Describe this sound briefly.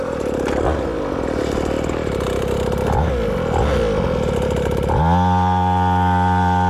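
Small 50cc two-stroke pit bike engine, an automatic, revving up and down in short sweeps.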